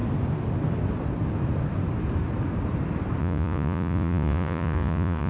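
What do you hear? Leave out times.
City street traffic: a steady rumble of passing cars and other vehicles, with no single event standing out.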